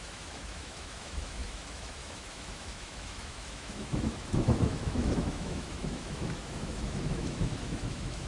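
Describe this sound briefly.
Thunderstorm: steady rain with two peals of thunder.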